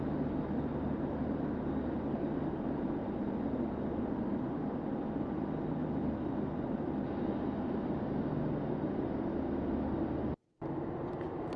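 Steady jet airliner engine noise with a low hum underneath. It drops out for a moment about ten and a half seconds in, then resumes as a similar steady engine sound with a few faint ticks.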